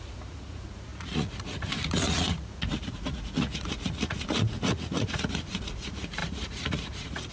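Razor blade scraping on car window glass in short, quick rasping strokes, starting about one and a half seconds in, lifting window tint film and residue softened by a blowtorch.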